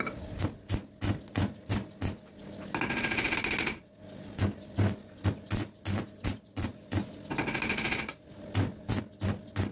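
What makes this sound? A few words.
arc welding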